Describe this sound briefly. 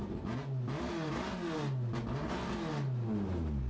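A Turismo Nacional Clase 3 touring car's engine heard from inside the cockpit.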